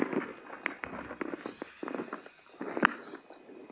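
Scattered sharp clicks and taps, with a louder click about three seconds in and a faint high hiss just before it.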